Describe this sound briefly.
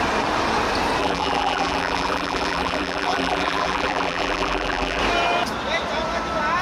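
Steady city traffic noise around an outdoor football court, with players' shouts breaking through now and then.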